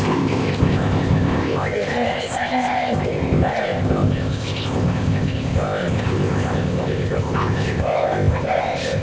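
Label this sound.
car engine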